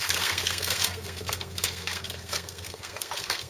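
Hands scooping and crumbling loose compost into a plastic modular seed tray: a dry rustle with many small patters and ticks, growing fainter toward the end. A low steady hum sits underneath and stops just before the end.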